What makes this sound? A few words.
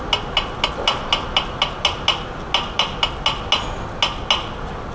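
shifter linkage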